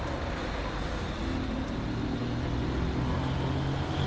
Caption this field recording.
Se aprecia uno de los lugares más tranquilos de la loma en horas de la noche